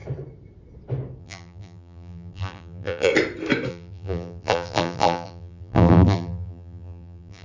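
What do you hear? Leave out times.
Small clinks and taps of a glass jar and a plastic measuring jug as grated white soap is tipped in.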